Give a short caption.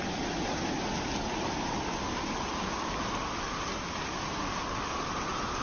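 Howling wind.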